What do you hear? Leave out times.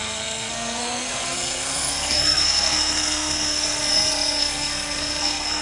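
Align T-REX 450SE electric RC helicopter's brushless motor and gear train whining as the rotor spools up.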